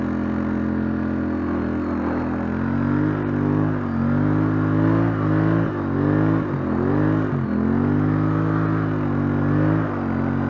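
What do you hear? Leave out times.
ATV engine running under way, mostly at a steady speed.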